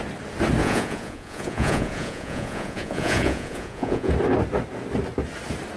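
Sleeping bag and bedding being handled and shifted, rustling in a few short irregular bursts.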